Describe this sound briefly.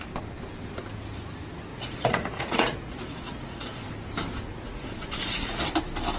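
Mostly near silence, with scattered faint clinks and knocks of plates and bowls being handled and set down. The knocks come in small clusters, the loudest near the two-thirds mark.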